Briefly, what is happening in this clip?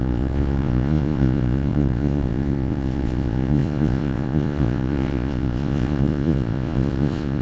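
Freight train of tank wagons rolling past: a steady low rumble of steel wheels on the track, with irregular clacks as the wheels cross rail joints.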